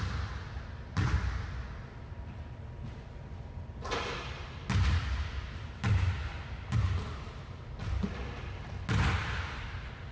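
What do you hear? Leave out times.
Basketball bouncing on a hardwood gym floor in single bounces and short runs of dribbles at irregular intervals. Each bounce echoes in the large hall.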